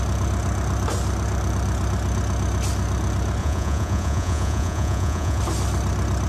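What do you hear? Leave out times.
JCB backhoe loader's diesel engine running at a steady speed, with no revving.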